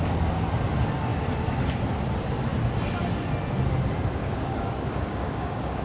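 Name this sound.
traffic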